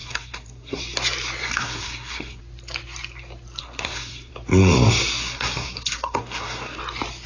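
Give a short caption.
A person chewing mouthfuls of potato salad, with small clicks of a metal spoon against the cup.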